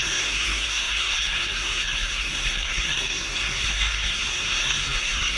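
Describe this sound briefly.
Go-kart engine running hard.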